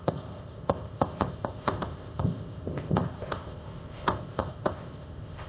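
Chalk writing on a chalkboard: irregular sharp taps and short scratching strokes as the letters are formed, over a steady low hum.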